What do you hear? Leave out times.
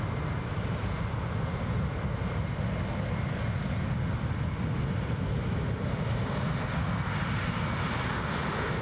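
Airbus A321-231's twin IAE V2500 turbofan engines at takeoff power through the takeoff roll and climb-out.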